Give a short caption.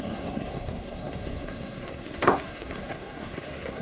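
Thick coconut milk bubbling at a boil in a wide uruli pot, a steady simmering fizz.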